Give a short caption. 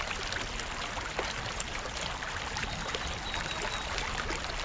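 Stream water trickling and flowing steadily.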